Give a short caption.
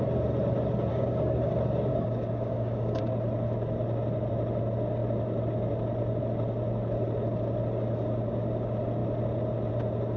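Steady hum of running equipment, like a motor or fan, with a few faint ticks.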